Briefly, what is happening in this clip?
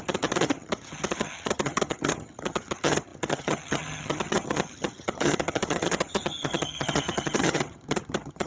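Several 500-gram consumer fireworks cakes firing together: a dense, continuous barrage of launch thumps and crackling, popping aerial bursts.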